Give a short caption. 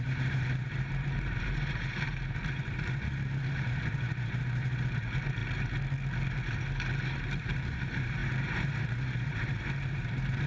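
Dirt-track micro stock race car's engine running hard and steady as the car laps the track, heard loud and close from inside the cockpit.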